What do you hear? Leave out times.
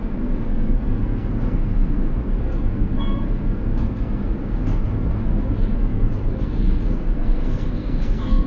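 Glass elevator car travelling down its shaft.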